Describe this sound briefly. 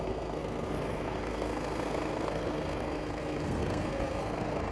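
Rescue helicopter in flight.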